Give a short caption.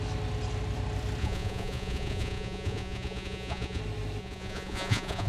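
Log truck's diesel engine running steadily while its knuckle-boom loader unloads logs.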